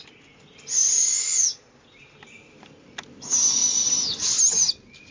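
Young barred owls giving raspy, hissing begging screeches. There are three calls, each about a second long: one at the start, one about half a second in, and one near the end. They are the food-begging calls of hungry owlets that have not yet been fed. A few faint clicks fall between the second and third call.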